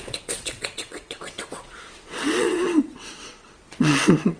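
A person's wordless mouth sounds: a quick run of soft clicks for about two seconds, then two short voiced sounds, the first rising and falling in pitch.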